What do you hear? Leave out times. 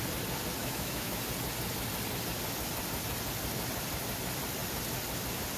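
Dornier rapier weaving loom with a Stäubli dobby running at speed: a loud, steady, dense mechanical clatter with a low hum beneath it.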